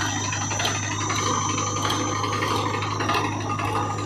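Powertrac 434 DS Plus tractor's diesel engine running steadily under load, hauling a trolley loaded with mud through soft ground, with a constant low drone and a fine mechanical clatter.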